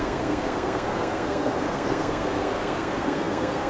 Soundscapes > Nature
Seashore atmos 1
Seashore atmosphere, day, exterior recorded in the Therma bay, Ikaria, Greece. Some birds can be heard.
shore, beach, sea, field-recording, faraway, bay, atmos, birds, waves, seashore, ocean